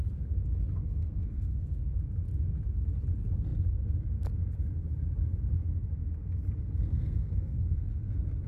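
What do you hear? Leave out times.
Car cabin noise while driving slowly on a gravel road: a steady low rumble of engine and tyres on gravel, with a few sharp clicks scattered through it.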